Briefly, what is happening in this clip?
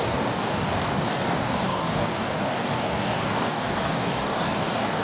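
Ocean surf breaking on a sandy beach: a steady, even wash of waves with no break in it.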